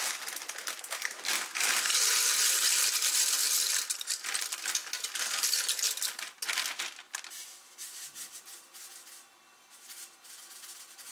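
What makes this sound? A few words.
cookware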